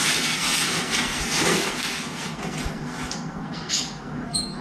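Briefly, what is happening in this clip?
Packaging rustling as a chrome toilet roll holder is unwrapped from its white wrap and plastic bag.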